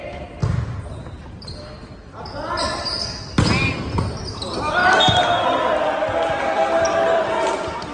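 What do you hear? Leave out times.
A volleyball rally.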